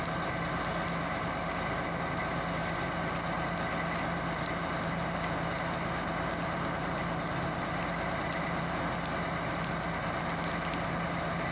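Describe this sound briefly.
Fire truck's engine running steadily with a constant hum, as it would when driving the pump, with scattered faint crackles and pops from the burning house.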